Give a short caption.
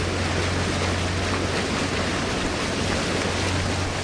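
Boat engine running under way, with rushing wind and water noise.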